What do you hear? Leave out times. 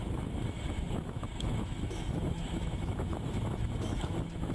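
Class 08 diesel shunting locomotive's engine running steadily as the locomotive creeps forward along the track, with wind noise on the microphone.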